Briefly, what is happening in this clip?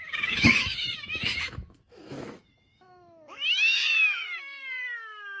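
Cats caterwauling: after a noisy burst, a cat gives two long drawn-out yowls that rise and fall in pitch, the sound of two cats facing off.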